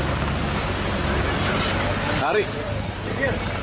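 Ashok Leyland truck's diesel engine running low and steady as the truck reverses slowly, with brief voices calling out in the second half.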